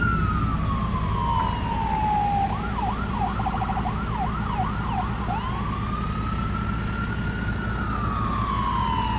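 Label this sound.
fire truck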